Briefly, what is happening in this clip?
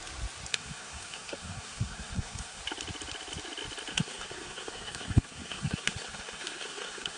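Audio recorded underwater: irregular, muffled low thumps and knocks of water moving against the camera housing, with a few sharp ticks.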